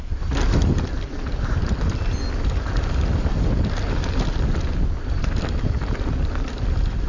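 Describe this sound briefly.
Wind buffeting the action camera's microphone as the mountain bike rolls along at speed: a steady, loud low rush with scattered clicks and rattles.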